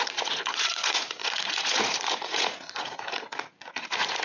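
Plastic anti-static shielding bag crinkling as it is handled and unfolded by hand, a dense irregular crackle that pauses briefly about three and a half seconds in.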